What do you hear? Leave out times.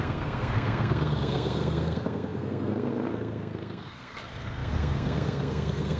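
Scania truck's diesel engine running under load as the tractor unit and tanker trailer drive past.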